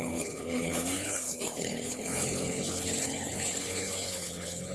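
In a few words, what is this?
brush cutter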